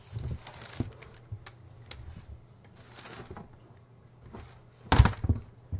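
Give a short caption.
Wooden parts of a homemade cheese press being handled and adjusted: scattered knocks, clicks and rustling.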